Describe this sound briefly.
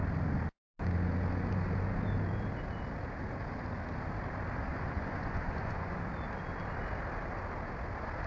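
Steady outdoor rushing noise with a low rumble from a nest-cam microphone, with a few faint short chirps from small birds.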